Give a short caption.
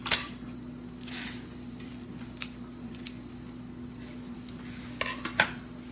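Kitchen scissors snipping through fresh Vietnamese coriander leaves: about ten short, sharp snips at irregular intervals. A steady low hum runs underneath.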